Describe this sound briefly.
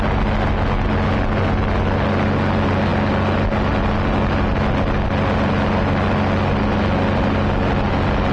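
Loud, steady drone of an aircraft engine in flight, one constant pitch throughout, with wind rushing over the microphone.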